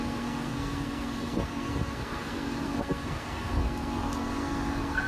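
Steady mechanical hum of the moored 14,125-ton car ferry Lavender's onboard machinery: a low rumble with a constant droning tone, broken by a few brief knocks, the loudest about three and a half seconds in.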